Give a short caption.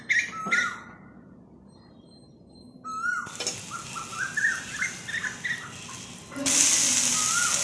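Birds chirping.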